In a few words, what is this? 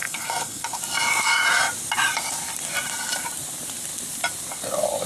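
campfire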